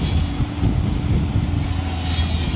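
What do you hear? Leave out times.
JCB 215 LC crawler excavator travelling on its tracks: its diesel engine runs with a steady low drone, overlaid by the clatter and squeal of the steel tracks.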